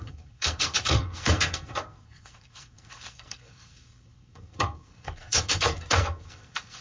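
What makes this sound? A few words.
tool handling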